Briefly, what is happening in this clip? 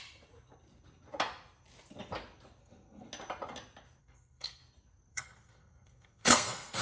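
Hammer blows driving a stuck blade spindle out through the top of a John Deere 318 mower deck hub.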